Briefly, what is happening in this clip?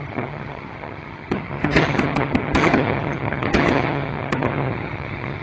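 Aerial fireworks display: shells bursting in sharp bangs with crackling in between.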